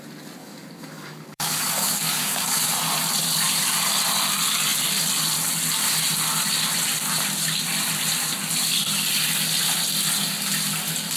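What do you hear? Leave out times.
Handheld shower head spraying water over a small wet Yorkshire terrier's coat in a shower tray: a steady hiss of running water.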